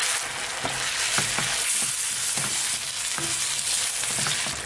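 Chicken stock hitting a hot frying pan of sautéed mushrooms, sizzling and hissing, while a spatula stirs through the liquid in short, irregular strokes. The sizzle eases a little near the end as the stock comes up to heat.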